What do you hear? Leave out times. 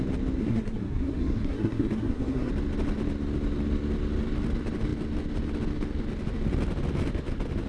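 BMW R1250 GS boxer-twin engine running at road speed, its note rising and falling with the throttle, over a steady rush of wind and tyre roar.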